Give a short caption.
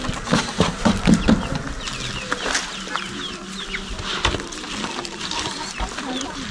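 Chickens clucking.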